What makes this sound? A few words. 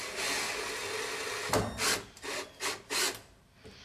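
power drill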